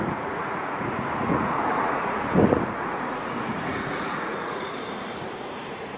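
A train passing: a rushing rumble that swells about one and a half seconds in and fades toward the end, with a couple of sharp knocks around two and a half seconds in, and wind on the microphone.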